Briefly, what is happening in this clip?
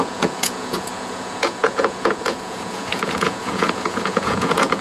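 A screwdriver backing out the screws that hold a metal effects-module panel in a mixer amp: short scraping, squeaking turns and small metal clicks, over a steady low hum.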